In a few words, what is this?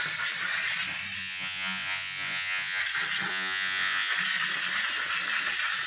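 steam cleaner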